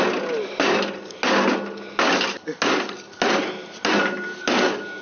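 Shovel blade striking the metal casing of a wrecked microwave again and again, about nine hard blows in an even rhythm of roughly one and a half a second, each with a brief metallic ring.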